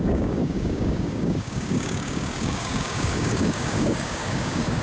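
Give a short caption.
Road traffic passing close by: cars, and a car towing a twin-axle caravan, driving over the crossing with tyre noise. A steady low rumble runs underneath.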